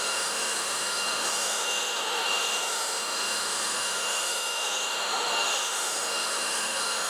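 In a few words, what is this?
belt sander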